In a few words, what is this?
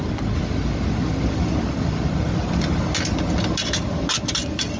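hand tools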